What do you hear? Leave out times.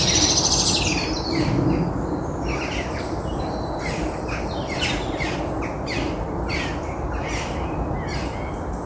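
Wild birds chirping and calling in many quick short notes from the trees.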